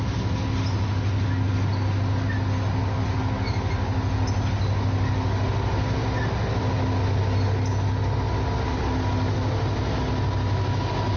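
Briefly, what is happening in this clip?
Freight train rolling past close by: steady rolling rumble and clatter of railcar wheels on the rails, with occasional short high wheel squeaks.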